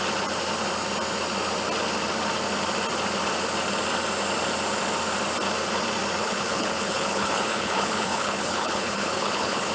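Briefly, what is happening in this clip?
Milling machine spindle driving a 25/64-inch four-flute carbide end mill through a keyway slot in a tapered bushing, a steady machine hum with a faint whine, mixed with the hiss of the coolant spray.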